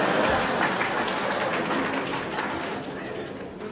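Audience in a hall laughing and clapping, a steady crowd noise that dies away over the few seconds.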